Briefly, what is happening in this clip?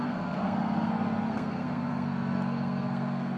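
Heavy truck's diesel engine pulling under load through deep mud.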